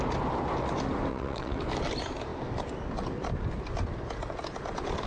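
Kaabo Wolf Warrior electric scooter on the move, with a steady rush of wind and tyre noise. From about one and a half seconds in come irregular rattling clicks and knocks.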